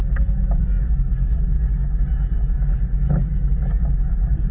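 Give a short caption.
A charter fishing boat's engines running steadily with a low drone.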